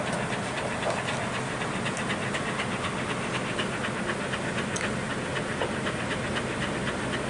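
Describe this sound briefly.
Welsh corgi panting quickly close to the microphone.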